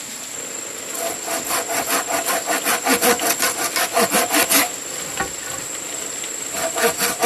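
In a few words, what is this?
handsaw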